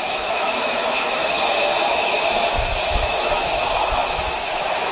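Washington Metro subway train moving past close along an underground platform. Its wheels and motors make a steady rushing noise with a constant high whine.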